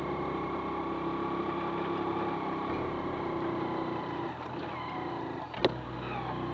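Motorcycle engine running steadily while riding up a short dirt rise, its pitch shifting a couple of times. A single sharp knock about five and a half seconds in.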